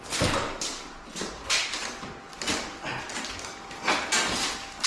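A series of short knocks and scuffs, about eight, spread unevenly: footsteps on a concrete floor and the handling of a portable generator on its wooden pallet. The loudest come about half a second in and just before the end.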